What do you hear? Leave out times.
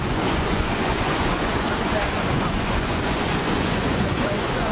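Ocean surf breaking and washing over lava rocks, a steady loud rush with wind blowing on the microphone.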